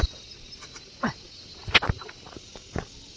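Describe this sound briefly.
A few short, sharp clicks and knocks of hand work on freshly chainsawn wooden planks.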